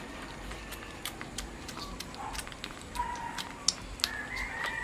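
Shih Tzu puppy chewing and smacking on raw chicken meat held to its mouth by hand: a steady run of quick wet clicks. Short high-pitched animal calls come in about three seconds in and again near the end.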